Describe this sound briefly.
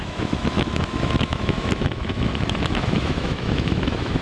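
Racing go-kart engine running hard on the kart, its pitch rising and falling as the driver brakes and accelerates, with heavy wind buffeting on the microphone.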